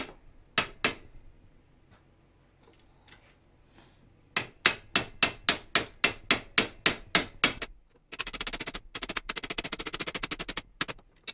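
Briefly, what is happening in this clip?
Hammer striking steel parts of a Hi-Lift jack's lifting mechanism to seat a retaining pin against a spring-loaded pin.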